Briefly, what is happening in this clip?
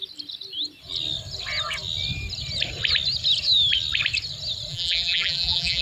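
Many small birds chirping at once, a dense stream of high chirps throughout.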